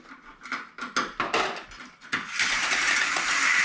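Vertical window blinds being pulled open by their cord: plastic slats clicking and clattering as they turn, then, about two and a half seconds in, a steady rattling rush as the slats slide together along the headrail.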